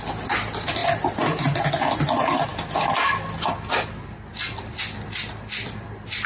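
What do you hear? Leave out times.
Irregular clicking and rattling of a road bike's rear derailleur and chain being worked by hand, with a few short bursts of rattle.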